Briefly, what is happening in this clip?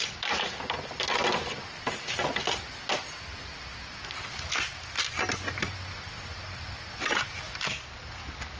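Irregular series of sharp knocks and strikes, some single and some in quick clusters of two or three.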